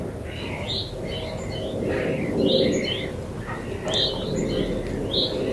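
Small songbirds chirping and singing: short high notes come in quick succession, several each second, over a steady low background hum.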